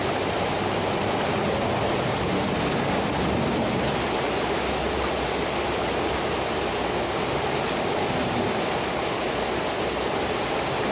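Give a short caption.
A fast, shallow river rushing and splashing over rocks in a riffle, a steady, even rush of water.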